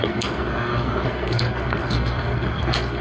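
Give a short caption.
Close-up chewing of dal-soaked rice and fried cauliflower and potato, wet and squishy, with scattered short mouth clicks. A low steady hum runs underneath.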